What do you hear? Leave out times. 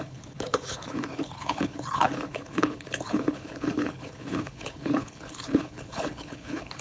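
Close-miked biting and chewing of edible chalk, much of it creamy wet chalk paste eaten off a spoon.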